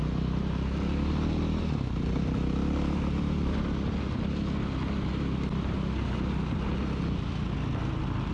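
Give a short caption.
2016 KTM 500 EXC's single-cylinder four-stroke engine running steadily under way, its pitch changing little.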